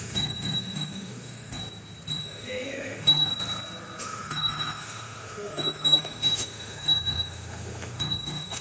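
Small metal bells on walking cattle, ringing in short irregular strokes a few times a second.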